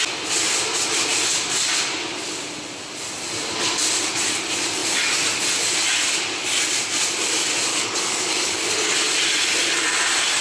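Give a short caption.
High-pressure water jet hissing as it sprays down poultry pan feeders and water lines. The hiss swells and fades as the spray is swept across them, dipping briefly a few times.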